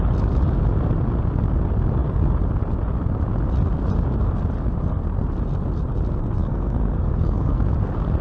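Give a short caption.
Airflow rushing over a camera microphone strapped under a Piper Cub in flight.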